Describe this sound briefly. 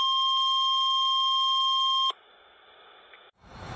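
Two-tone fire dispatch alert.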